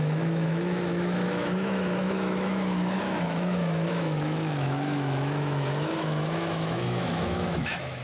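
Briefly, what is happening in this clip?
Turbocharged diesel pulling tractor at full throttle dragging a weight-transfer sled.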